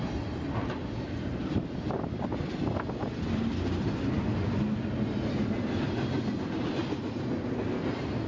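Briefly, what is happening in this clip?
CSX double-stack container train's well cars rolling past at close range: a loud, steady rumble of wheels on rail.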